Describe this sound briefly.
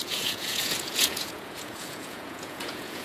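Small wood fire in a gasifier stove crackling softly.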